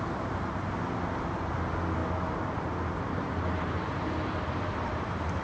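Steady low rumble of distant highway traffic mixed with wind, an even wash with no single vehicle standing out.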